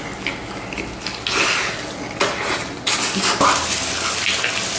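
Close-up eating sounds: roast lamb being bitten, torn off the bone and chewed, with wet smacking and crackling and a couple of sharp clicks, one about halfway through and one near the end. The sound gets busier from about three seconds in.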